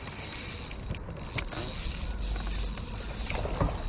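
Steady high-pitched insect buzzing, with a low rumble and a few scattered clicks from the fishing reel and tackle as a bass is reeled in.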